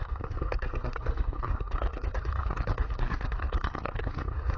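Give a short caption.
Small outrigger fishing boat's engine running steadily under way, a continuous low drone.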